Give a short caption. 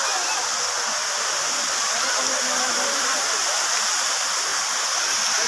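Steady rush and splash of tall fountain jets falling into a pool, with the chatter of a crowd of voices throughout.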